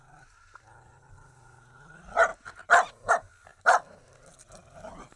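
Finnish Spitz giving a low, steady growl, then four sharp barks in quick succession about two and a half seconds in and one more at the very end, barking for a stick held out of its reach.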